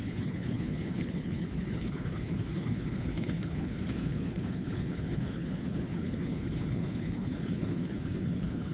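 Steady low rumble of a jet airliner's cabin during descent, engine and airflow noise heard from inside the cabin, with a few faint clicks.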